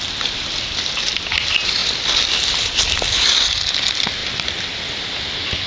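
Rustling and crackling of dry fallen leaves with camera handling noise while the camera is carried and set down. A steady hiss with scattered small clicks, loudest in the middle.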